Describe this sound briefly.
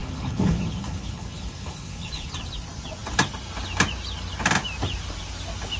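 Racing pigeons in a wire loft: faint bird calls and short chirps with a few sharp clicks and taps.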